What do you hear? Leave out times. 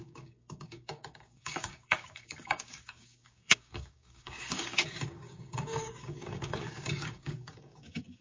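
Kitchen knife cutting Korean radish and onion on a plastic cutting board: sharp knocks of the blade hitting the board, coming in short irregular runs.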